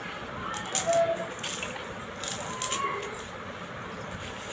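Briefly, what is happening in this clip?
Onions being sliced on a handheld mandoline slicer over a steel bowl: irregular scraping strokes and sharp clicks as each onion is pushed across the blade.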